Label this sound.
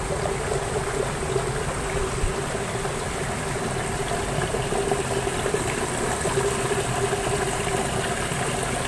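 water trickle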